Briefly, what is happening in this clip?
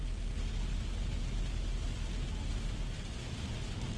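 Inside a car's cabin at highway speed in heavy rain: steady tyre and road rumble on the wet pavement, mixed with rain hitting the roof and windshield.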